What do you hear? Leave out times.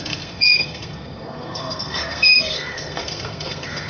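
Alexandrine parakeets giving four short, shrill calls, the last two in quick succession.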